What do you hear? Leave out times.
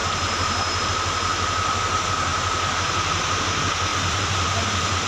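Indian Railways passenger coaches rolling past on the rails as the train departs the station: a loud, steady rumble and hiss of wheels on track, with a thin steady whine over it.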